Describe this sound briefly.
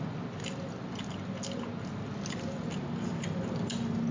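Close-up chewing of rice and chicken curry, with many small irregular wet mouth clicks.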